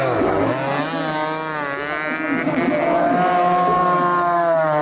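Several racing motorcycles passing close at high revs. The pitch drops as one goes by early on, then other engines wind up and hold high revs as the pack passes.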